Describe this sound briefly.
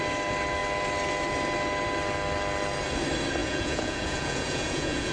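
BNSF freight cars rolling past: a steady rumble of steel wheels on rail with a high ringing squeal from the wheels.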